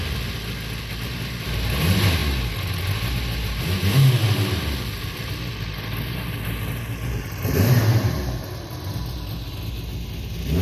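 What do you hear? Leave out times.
A car engine revving up and down over and over.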